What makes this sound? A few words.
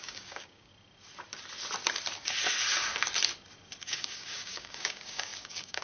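paper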